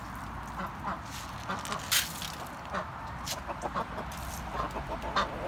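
A flock of brown hens clucking: many short, scattered calls, with a few sharp clicks among them.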